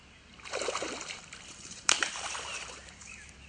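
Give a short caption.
Hooked trout splashing at the surface as it is played on a fly line.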